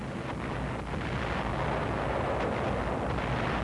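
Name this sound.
bombers and explosions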